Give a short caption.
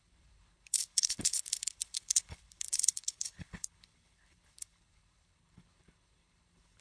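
A 3M adhesive mounting strip being peeled apart by hand.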